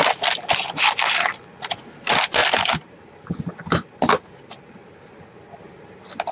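Notebook paper rustling and crinkling under hands as the pages are pressed and smoothed, in quick scratchy bursts over the first three seconds. Two sharp clicks follow about four seconds in, then a few faint ticks near the end.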